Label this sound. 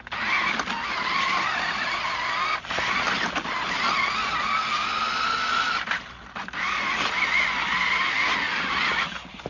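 RC truck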